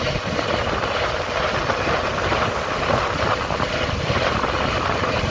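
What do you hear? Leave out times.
Steady rush of wind over the microphone and road noise from a moving bike, with uneven low buffeting.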